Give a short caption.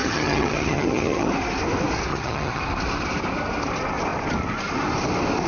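Homemade electric dirt bike ridden fast over a dirt and gravel trail: steady rush of wind and tyre noise, with a faint whine that rises and falls in pitch as the speed changes.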